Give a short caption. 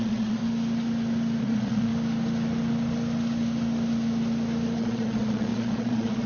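Agrinova AS10 self-propelled leaf vacuum running at a constant speed, its engine-driven fan pulling air and leaves in through the wide suction hose: a steady hum over an even rush of air.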